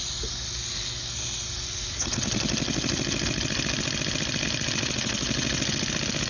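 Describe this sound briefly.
Small single-cylinder vertical oscillating model engine running, a rapid stream of hissing exhaust puffs and light rattle.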